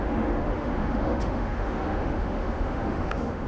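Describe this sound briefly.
City street ambience: steady traffic noise from passing road vehicles.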